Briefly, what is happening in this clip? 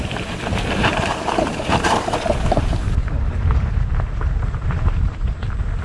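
Wind buffeting the microphone of a mountain bike's action camera during a fast downhill ride, over a steady low rumble from the tyres on a rough dirt and gravel trail, with many small clicks and rattles from stones and the bike.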